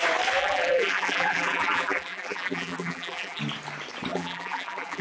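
Audience applauding, with a few voices calling out over it; the applause is loudest for about the first two seconds, then drops to lighter clapping.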